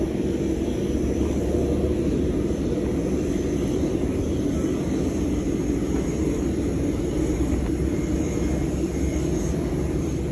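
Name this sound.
aircraft turbine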